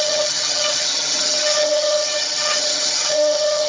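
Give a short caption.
CNC router spindle cutting wood.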